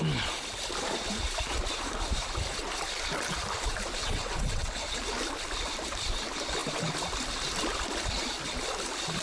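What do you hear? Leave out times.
Small sea waves lapping and sloshing against a rocky shoreline, with wind buffeting the microphone in irregular low gusts.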